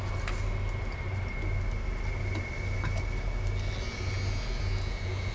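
An engine running: a steady low rumble with a faint, constant high whine above it and a few light clicks.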